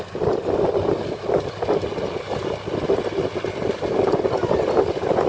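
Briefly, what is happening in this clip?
Diesel engines of heavy earthmoving machinery, a Caterpillar 320B excavator and a crawler bulldozer, running together in a steady drone.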